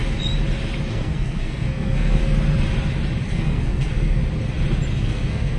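Inside a moving car: steady low rumble of the engine and tyres on the road.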